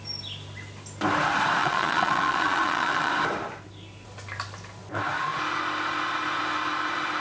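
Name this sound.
food processor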